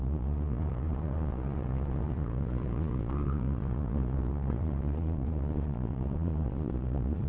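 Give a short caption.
Steady wind roar buffeting a microphone mounted on the outside of a Hyundai i30 N at the front wheel, mixed with tyre and road noise as the car drives at speed on a race track.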